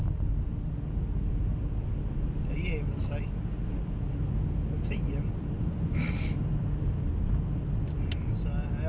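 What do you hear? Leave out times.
Car interior while driving: steady low road and engine rumble heard from inside the cabin, with a few brief, sharper higher-pitched noises scattered through it.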